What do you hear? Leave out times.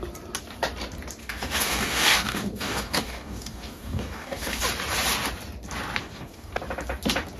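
Plastic packaging and zip pouches crinkling and rustling as they are handled and pushed into a plastic storage crate on a shelf, with small irregular clicks and knocks throughout.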